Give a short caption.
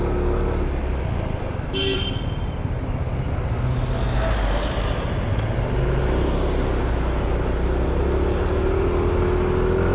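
Yamaha Mio i 125 scooter's single-cylinder engine running steadily as the scooter pulls off and rides in traffic, with other vehicles passing.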